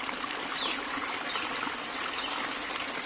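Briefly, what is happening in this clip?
Stream running steadily over small rocky cascades.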